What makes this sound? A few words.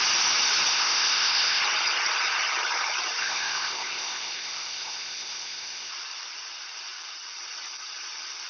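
river rapids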